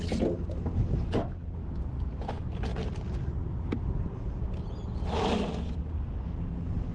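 Clicks and knocks of a jet ski's storage hatch and a plastic cooler being handled, then a rattle of ice about five seconds in as a large fish is moved in the cooler. A steady low hum runs underneath.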